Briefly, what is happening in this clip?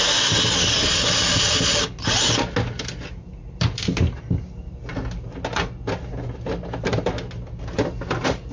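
Cordless drill-driver with a T10 Torx bit running in short spurts as it backs screws out of the printer's plastic top cover.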